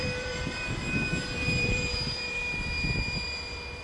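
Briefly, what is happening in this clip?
Electric ducted fan of a radio-controlled Harrier model jet in flight: a steady high whine with overtones.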